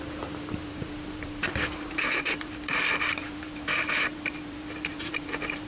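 A hand tool scraping wood in about four short strokes, followed by a few light ticks, over a steady low hum.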